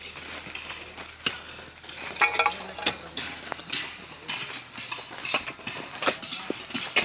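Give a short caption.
A hoe scraping and chopping through loose brick rubble and gravel, the stones crunching and clinking in many irregular sharp clicks.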